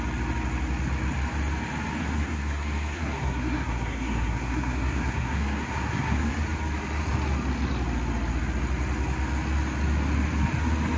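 Two diesel farm tractors, a Massey Ferguson 385 and a Russian-built tractor, running hard under full load as they pull against each other in a tug-of-war. It is a steady, heavy engine drone that wavers as the rear tyres dig in and spin.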